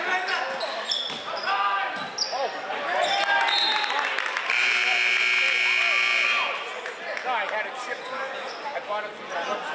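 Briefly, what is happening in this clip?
Basketball bouncing on a hardwood gym floor amid players' and spectators' voices echoing in the gym.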